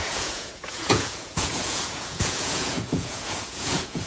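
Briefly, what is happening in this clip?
Blankets being handled and pushed into place, rustling and brushing in waves, with the phone's microphone rubbing against the fabric and a few soft bumps.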